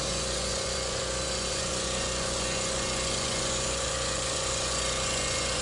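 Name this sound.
sawmill engine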